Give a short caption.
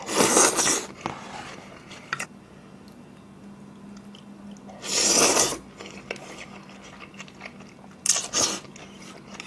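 Close-miked chewing and crunching of battered, fried sticky-rice sweet-and-sour pork.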